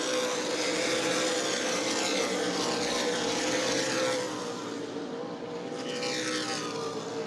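Super late model stock cars racing at speed, their V8 engines running hard in a steady pack note. The pitch sweeps down as cars pass near the start and again about five and a half seconds in.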